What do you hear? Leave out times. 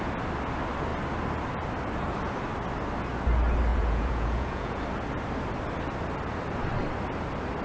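Steady outdoor city background noise, like distant traffic. A few brief low rumbles break through.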